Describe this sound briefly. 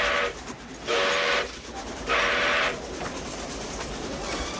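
Steam locomotive whistle blowing three blasts, each a chord of several notes.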